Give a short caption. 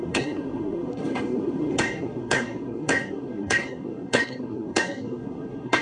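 Blacksmith's hand hammer striking red-hot steel on an anvil, knocking the edges off the piece rather than forging it.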